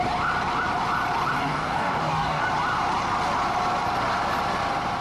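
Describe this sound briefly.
Emergency vehicle siren wailing, its pitch sliding up and down.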